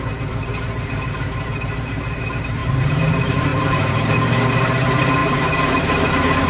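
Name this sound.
drilling rig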